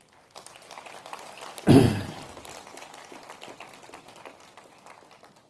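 Audience applauding: a dense patter of clapping that swells to a peak about two seconds in, then thins out and dies away.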